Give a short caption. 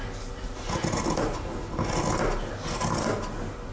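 Scissors cutting.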